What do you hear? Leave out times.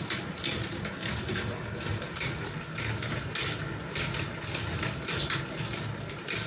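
Hand-cranked stainless steel honey extractor spinning a load of honey frames: the crank's gears click rapidly over a steady rumble of the drum.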